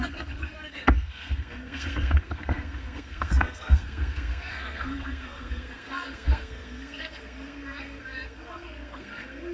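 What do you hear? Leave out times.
Onboard sound from a battery-electric Power Racing Series kart on the move: wind buffeting the microphone over a steady motor and drivetrain whine.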